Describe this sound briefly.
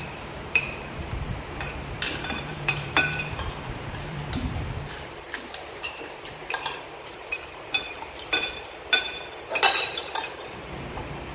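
Metal spoons clinking and scraping on ceramic plates and bowls as several people eat, in a scatter of irregular sharp clinks, some ringing briefly.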